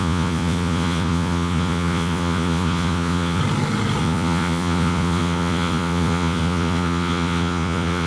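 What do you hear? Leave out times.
Diesel engines of crawler bulldozers running steadily, with a small Caterpillar dozer close by pushing soil.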